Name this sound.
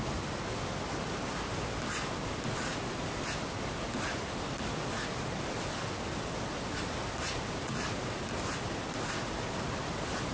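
keyboard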